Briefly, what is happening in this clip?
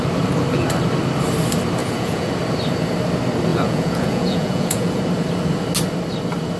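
A few sharp clicks and taps as the legs of an aluminium mini tripod are extended and its plastic leg clips handled.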